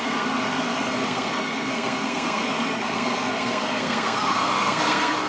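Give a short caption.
Handheld gas torch burning with a steady rushing hiss.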